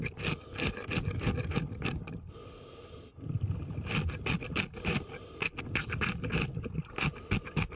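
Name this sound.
hull scraper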